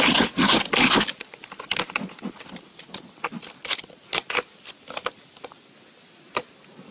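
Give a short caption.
Black bear's claws scratching and scraping on tree bark as it climbs.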